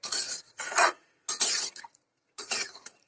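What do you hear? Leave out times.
Wooden spatula stirring and scraping through a thick pea curry in a metal kadai: about six short, separate scraping strokes.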